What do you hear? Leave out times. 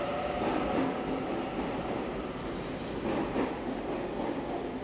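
Double-deck Sydney Trains electric train running past along the station platform: a steady rumble with a faint whine that slowly falls in pitch.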